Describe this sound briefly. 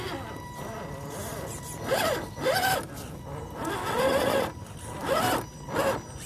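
Electric motor and gears of a scale RC crawler truck with a Defender 90 body whining as it climbs over a rock.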